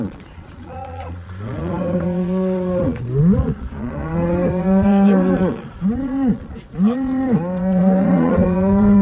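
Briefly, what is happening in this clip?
A herd of range cattle mooing as it is driven past, one long call after another, often overlapping.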